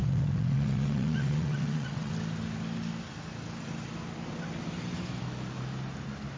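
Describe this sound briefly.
Street traffic: cars and motorcycles driving past.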